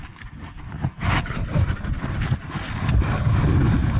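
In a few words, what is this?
wind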